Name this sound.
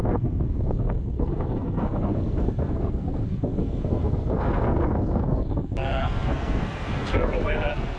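wind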